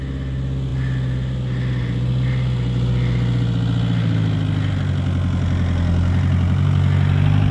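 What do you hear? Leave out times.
Volkswagen T3 Syncro double-cab pickup's engine running under load off-road, its pitch rising and falling with the throttle.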